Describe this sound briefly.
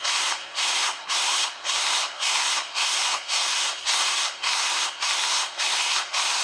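Power drill with a 5 mm bit boring into a broken bolt in a hub knuckle.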